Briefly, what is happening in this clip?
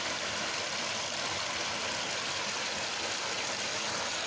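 Steady, even hiss of water, without breaks.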